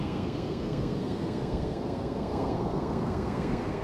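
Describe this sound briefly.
Surf washing onto a sandy beach, with wind buffeting the microphone.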